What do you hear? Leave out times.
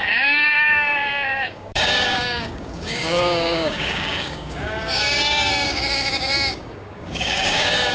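Sheep bleating again and again, one wavering call after another.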